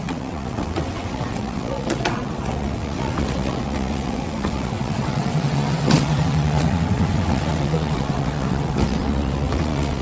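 An engine running steadily with a low hum, a little louder from about halfway through, with a few sharp clicks over it.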